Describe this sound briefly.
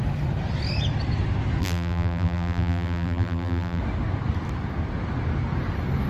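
Steady low rumble of road traffic.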